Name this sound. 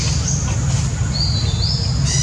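bird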